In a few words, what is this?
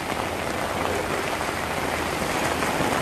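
rain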